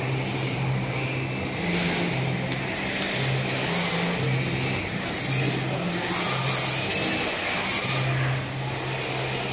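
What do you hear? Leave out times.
Electric RC drift cars running on a smooth tiled track: their motors whine up and down in pitch with the throttle, several times, with bursts of hiss from the tyres sliding.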